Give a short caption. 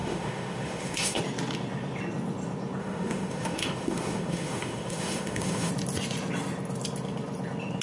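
Kitchen handling sounds: scattered light clicks and knocks.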